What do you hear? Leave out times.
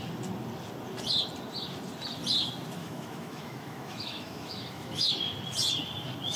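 House sparrows chirping: short, separate chirps throughout.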